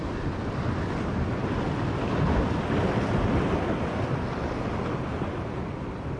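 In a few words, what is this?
surf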